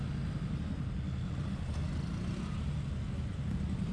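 Motorcycle engines running at low speed, a steady low rumble.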